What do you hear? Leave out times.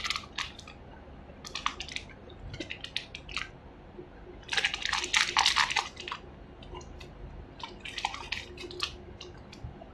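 Thin clear plastic bags crinkling and crackling in the fingers as small plastic figure parts are unwrapped, with three louder spells of crackling.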